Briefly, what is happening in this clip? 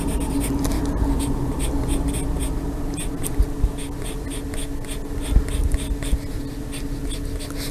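Wax-based coloured pencil (Prismacolor Black Raspberry) scratching across paper in quick, irregular short strokes as it shades colour outward, with a faint steady hum underneath.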